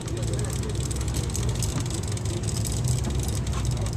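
Steady low drone of the fishing boat's engine running, with voices in the background.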